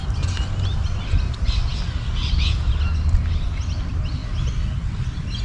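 Birds chirping and calling, many short scattered chirps, over a steady low rumble on the microphone.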